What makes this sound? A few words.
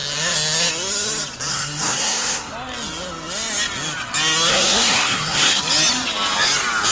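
RC car engine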